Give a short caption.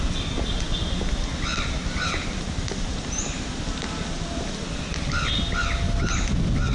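Birds calling outdoors.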